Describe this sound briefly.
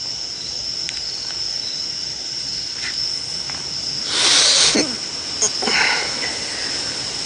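Night insects chirping: a steady high-pitched trill throughout.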